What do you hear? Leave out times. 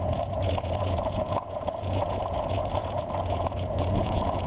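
Steady wind rush over a handlebar-mounted camera and tyres rumbling on gravel as a bicycle coasts downhill on a dirt road, with a few brief knocks from bumps.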